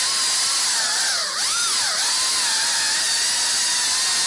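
GEPRC CineLog cinewhoop's brushless motors and ducted props whining loudly and steadily. About a second and a half in the pitch dips, swoops up and drops back as the throttle is eased and punched, then it settles again.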